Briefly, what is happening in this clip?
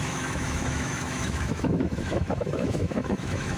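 A 1979 GMC Cobra Jet jet boat's engine and Berkeley jet drive running steadily at speed.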